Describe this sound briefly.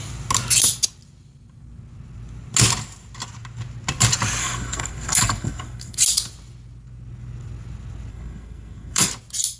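Spring-loaded desoldering pump (solder sucker) snapping again and again as it is fired to pull solder off capacitor joints during a recap.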